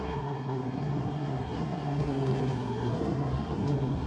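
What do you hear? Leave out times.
1998 GMC K3500's 454 (7.4L) big-block V8 starting through its new 3-inch mandrel-bent dual exhaust and mufflers.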